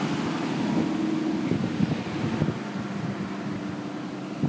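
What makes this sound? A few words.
wind noise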